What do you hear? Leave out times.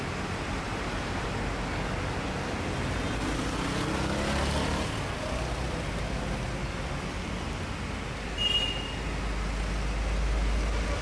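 City street traffic: a steady roar of vehicles passing.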